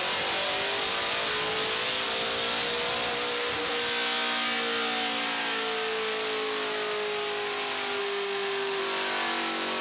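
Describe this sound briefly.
BMW M5's twin-turbo V8, Stage 2 tuned and breathing through an aftermarket Tachys exhaust, running under load on a chassis dyno.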